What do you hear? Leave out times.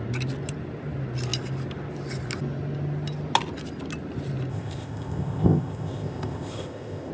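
Small metal clicks and taps as the gear and shaft of a vintage Power-Kraft electric saw are handled and seated in its greasy gear housing.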